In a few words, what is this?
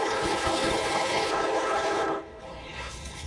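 train horn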